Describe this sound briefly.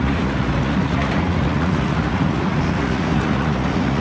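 Caterpillar 345C L hydraulic excavator at work, its large diesel engine running under load with a steady low drone while it digs and loads, together with the engines of the other heavy machines close by. A few faint knocks of the bucket and gear sound over the drone.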